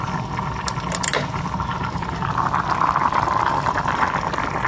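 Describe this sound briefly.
Macaroni boiling hard in a small saucepan of water.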